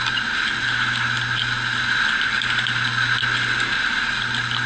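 A few small, sharp clicks and taps from a plastic model railway carriage being handled as its roof is pressed back onto the body, over a steady low hum.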